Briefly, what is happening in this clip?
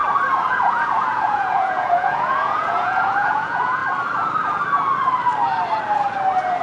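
Several ambulance sirens sounding at once.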